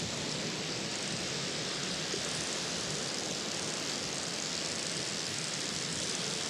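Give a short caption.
Ocean surf breaking on a beach, a steady rushing hiss.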